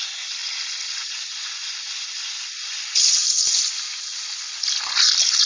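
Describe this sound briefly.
Oxy-acetylene cutting torch hissing steadily as it burns through a steel bracket plate, with several louder rushes of hiss.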